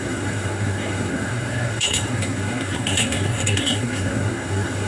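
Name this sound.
spoon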